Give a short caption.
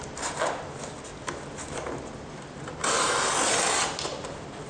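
A cardboard box being slit open with a utility knife and pulled apart by hand: irregular scraping, rustling and tearing of cardboard.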